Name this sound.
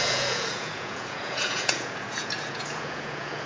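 pouring water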